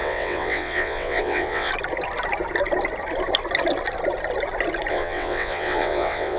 Cape Farewell Hub The WaterShed, Sydling St Nicholas, Dorchester, UK - Sydling Water :: Below the Surface 3
The WaterShed - an ecologically designed, experimental station for climate-focused residencies and Cape Farewell's HQ in Dorset.
England, United Kingdom, 9 April 2022, 10:45